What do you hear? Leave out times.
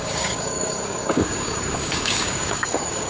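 Steady chorus of insects, with a high, unbroken drone and several lower steady tones, in tropical forest.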